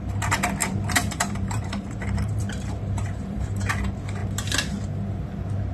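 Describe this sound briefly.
Irregular light clicks and taps of fingers working small wires and metal terminals inside an opened rice cooker, as a wire jumper is twisted in place of its blown thermal fuse. A steady low hum runs underneath.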